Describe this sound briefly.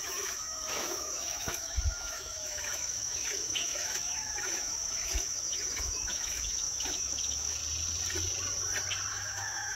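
Rural outdoor ambience: a steady high insect drone.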